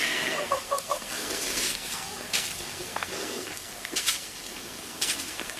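Chickens clucking softly a few times near the start, then faint scattered taps and rustles of the birds pecking and scratching in wood-shaving litter.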